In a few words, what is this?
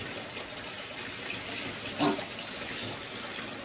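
piglet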